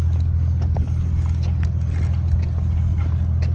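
A steady low engine drone, with faint scattered ticks over it.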